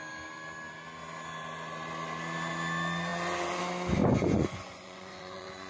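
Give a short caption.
Homemade RC boat's electric motor and propeller whining steadily.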